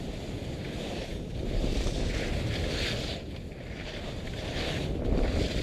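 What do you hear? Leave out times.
Wind buffeting the microphone of a helmet-mounted camera while skiing downhill.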